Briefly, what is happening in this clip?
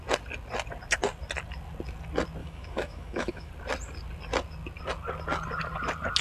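A person chewing food close to the microphone.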